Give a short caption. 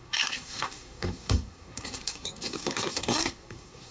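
Small clicks and clatter of hand tools and plastic computer-mouse parts being handled on a repair mat.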